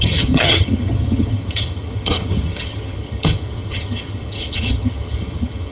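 Short, scratchy strokes of a drawing tool on paper as writing is added to the sheet, a dozen or so separate strokes, the loudest about half a second in.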